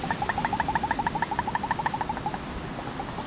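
A bird trilling: a fast, even run of short high notes, about eight a second, for two or three seconds, with fainter notes going on after. Surf and wind noise run underneath.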